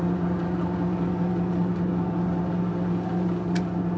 Morasko, Poligonowa Road, at garbage truck depot - industrial lawn mower and peafowls
recorded at a bus stop near garbage truck company. they keep a bunch of peafowls on their premises. bird's call can be heard a few times. a worker mows the grass around the place on a big mower. various objects get under the blades, sounds of them being mangled are to be heard.